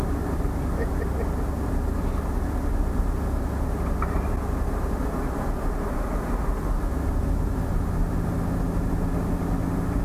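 Car driving along a road, heard from inside the cabin: a steady low rumble of engine and tyres. A low engine hum comes through more distinctly in the last couple of seconds.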